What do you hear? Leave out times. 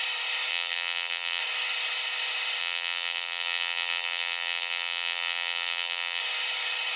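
Bench lathe spinning a rotary flattening tool (a fly-cutter-type cutter) that faces a workpiece clamped in a vise on the carriage as it feeds past, taking a light cut of a few tenths of a millimetre. The machining sound is steady and unbroken, with several steady whining tones.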